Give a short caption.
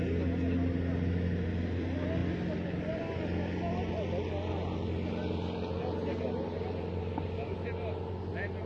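A steady low motor hum, with indistinct voices over it.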